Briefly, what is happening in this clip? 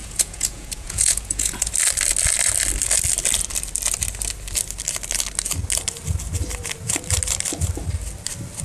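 Crinkling and rustling of a chaat masala packet being handled and opened, with scattered light clicks and taps.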